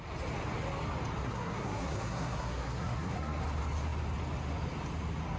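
Road traffic noise: a steady low engine rumble from passing vehicles, swelling about three and a half seconds in.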